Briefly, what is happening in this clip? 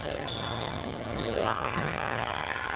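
A basketball dribbled on a gym's hardwood floor, bouncing repeatedly in short sharp knocks, with voices calling out throughout.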